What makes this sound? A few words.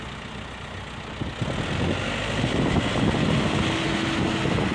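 backhoe loader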